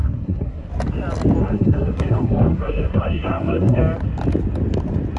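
Indistinct voices talking, over a steady low rumble of wind on the microphone, with a few sharp clicks.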